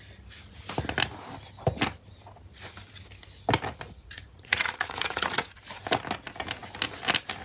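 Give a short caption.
A tarot deck being shuffled and handled: irregular runs of card riffling, slaps and clicks.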